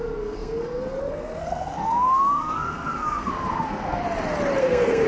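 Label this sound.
ambulance siren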